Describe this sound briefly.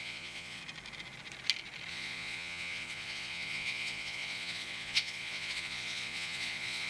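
Tiny motors of 1/1000-scale Teeny Trains electric train cars running on their track: a steady high whirring hiss that grows louder as more cars run.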